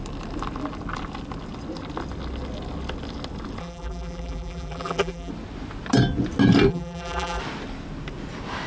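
Hot water poured quietly from a small camping kettle onto oats in a steel bowl. About five and a half seconds in, the kettle is set down on the metal pot supports of a small gas stove with a few loud clanks, then a spoon stirs the wet oats.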